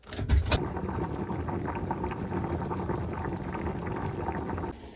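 A pot of seafood sujebi soup at a rolling boil, bubbling steadily, with a few knocks as it begins. The bubbling cuts off abruptly near the end.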